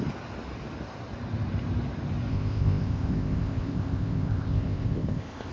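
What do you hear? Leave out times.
Wind buffeting the microphone over the low, steady drone of a passing riverboat's engine, with river water washing against the foreshore.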